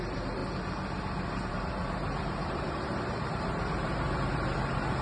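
Steady machine noise, a low hum under a broad rushing sound, slowly getting louder.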